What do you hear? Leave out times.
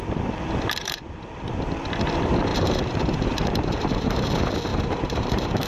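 Kaabo Wolf King GT electric scooter riding on asphalt: steady wind and road rumble at the deck-mounted action camera, with a faint electric-motor whine that drifts up and down with speed.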